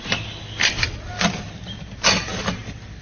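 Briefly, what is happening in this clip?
Metal hand tools clinking and clicking against the Maruti Suzuki Ertiga diesel gearbox as a socket is worked on a tight, locked bolt while a screwdriver holds the gear.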